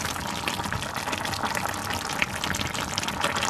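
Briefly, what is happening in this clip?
Brown stew mackerel simmering in its sauce in a pan, bubbling and crackling.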